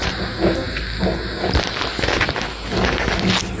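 Footsteps on a boardwalk, a scatter of soft taps and scuffs.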